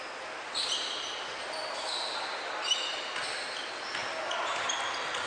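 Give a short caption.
Basketball players' sneakers squeaking on a hardwood gym floor as they run and cut, many short high squeaks.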